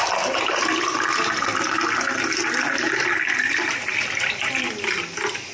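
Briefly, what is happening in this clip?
Liquid pouring through a steel tea strainer into a glass.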